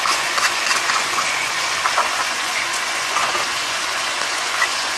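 Sliced beef simmering and sizzling in its juices in a non-stick pan: a steady frying hiss with scattered small pops and crackles, a little busier in the first second.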